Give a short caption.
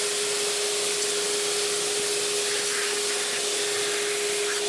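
Belt grinder running with a steady hum and hiss.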